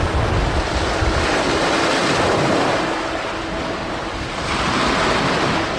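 Wind-driven waves on a lake washing against the shore, with gusty wind buffeting the microphone. The wash swells loudest about two seconds in and again near the end.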